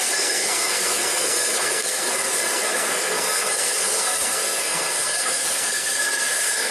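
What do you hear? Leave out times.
GNR N2 0-6-2 tank steam locomotive No. 1744 passing close by: steam hissing with irregular metallic clanks from its wheels and running gear on the rails.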